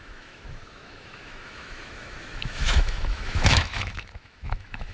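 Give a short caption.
Shallow surf foaming and washing around a camera held low in the water.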